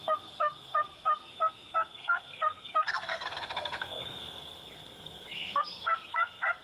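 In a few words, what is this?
turkey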